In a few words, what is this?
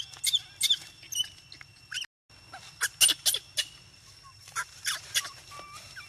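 monkey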